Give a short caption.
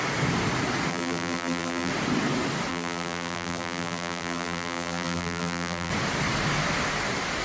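Torrential tropical rain pouring down on paving and roofs in a steady, loud rush, with runoff splashing off the roof edge.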